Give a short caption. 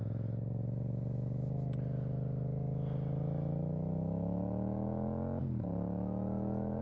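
Yamaha FZ-07's parallel-twin engine pulling away.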